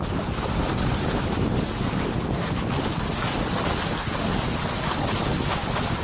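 Wind buffeting the action camera's microphone over the steady rush and splash of water along the hulls of an F-24 trimaran sailing upwind at about eight knots.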